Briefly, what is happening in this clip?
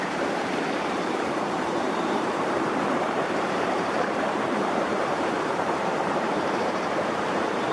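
A shallow hill river rushing steadily over stones, an unbroken wash of water noise.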